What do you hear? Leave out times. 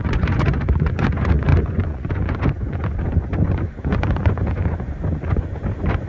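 Wind buffeting a phone's microphone held at the window of a moving car, over the car's road and tyre noise.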